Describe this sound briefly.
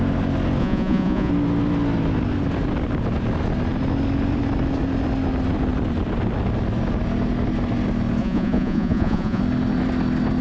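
Can-Am Maverick side-by-side's engine running as it drives off-road, its pitch rising and falling as the throttle changes.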